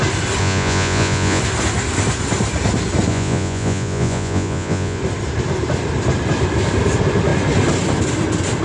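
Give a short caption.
Freight train of open gondola wagons rolling past at close range: a steady rumble and rattle of steel wheels on the rails, with many repeated clacks.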